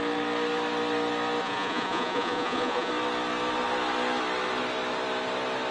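NASCAR Cup Series stock car's V8 engine running at racing speed, heard from the car's own onboard camera; its pitch holds nearly steady throughout.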